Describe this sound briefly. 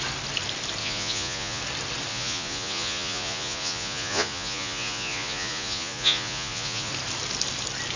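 Water showering from a metal watering can's rose onto sweet pea foliage and soil.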